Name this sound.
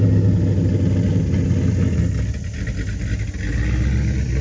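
car engine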